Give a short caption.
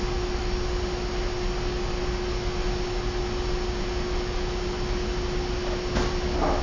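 Duramax LMM 6.6-litre V8 turbodiesel idling steadily, with a steady whine over the engine noise.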